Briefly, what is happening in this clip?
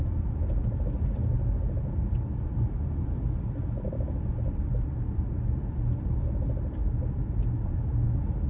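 Steady low rumble of a car driving on city roads: engine and tyre noise.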